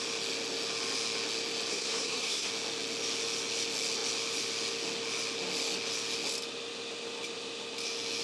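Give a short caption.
Belt grinder running with a steady hum while the steel shank of a hardy tool is ground on the belt over its contact wheel. The shank is being squared up and its tail end reduced so it fits the anvil's hardy hole.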